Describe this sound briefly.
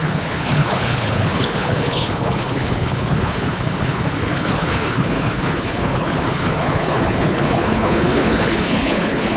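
Steady roar of heavy highway traffic close by, with cars, buses and trucks passing and engine notes rising and falling.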